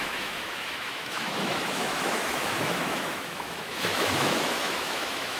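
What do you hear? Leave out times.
Heavy ocean surf crashing on a rocky lava shoreline.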